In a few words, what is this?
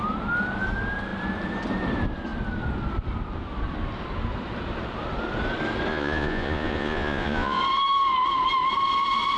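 train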